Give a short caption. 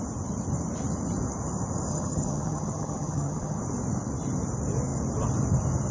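Steady high-pitched insect chorus, typical of crickets, over a low rumble of background noise.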